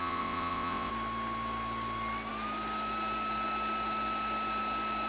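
MOOSOO U19 cordless stick vacuum's brushless motor running with a steady high whine over rushing air, first on its low power setting. A little over two seconds in it is switched to high power, and the whine steps up in pitch and holds there.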